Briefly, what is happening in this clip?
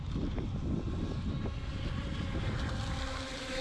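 Wind buffeting the microphone, the loudest sound throughout, over the steady whine of a UDIRC Arrow RC boat's electric motor out on the water.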